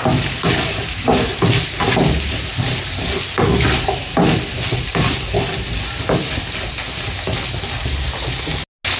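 Onions and bell peppers sizzling in oil in a nonstick frying pan, stirred with a plastic slotted spatula in irregular scraping strokes. Near the end the sound cuts out for a moment, then the sizzling goes on steadily.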